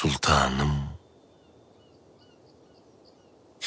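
A person sighing aloud: a single voiced breath out lasting about a second at the start. Faint bird chirps sound in the background after it.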